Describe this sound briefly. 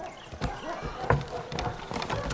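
Street ambience: irregular clopping knocks, like footfalls or hooves, with indistinct voices in the background.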